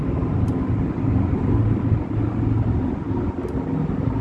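A steady low mechanical rumble, like engines or traffic, with two faint high ticks about a second in and near the end.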